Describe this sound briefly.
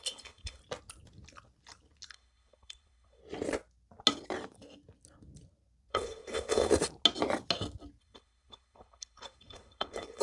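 Close-miked eating: wet chewing and small mouth clicks, broken by several louder slurps of spicy soft-tofu ramen broth from a spoon.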